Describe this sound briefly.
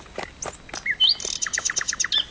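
Birds chirping in two quick runs of short notes.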